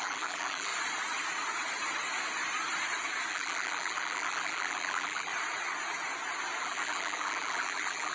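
A multi-storey apartment building collapsing: a loud, even rushing noise with no separate crashes standing out, and it carries on steadily as the dust cloud spreads.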